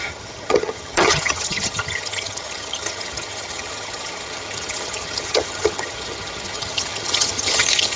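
Water sloshing and splashing out of a plastic milk jug as it is tipped up, about three-quarters of the way through, with a sharp knock about a second in and a few handling clicks near the end.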